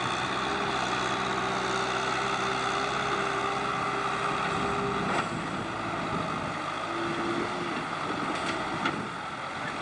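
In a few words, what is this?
tractor engine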